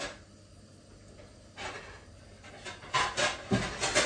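Short scraping and knocking handling sounds from fetching plates: a couple of single scrapes, then a quick run of louder clatters with a dull knock near the end.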